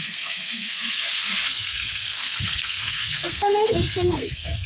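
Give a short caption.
Turmeric-and-salt-coated rohu fish pieces sizzling steadily in hot mustard oil in a kadhai as they are laid in one by one to fry.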